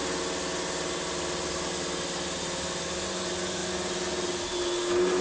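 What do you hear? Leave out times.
Deckel FP50CC CNC milling machine face milling with a 63 mm Mitsubishi face mill turning at 1100 rpm and feeding at 2200 mm/min.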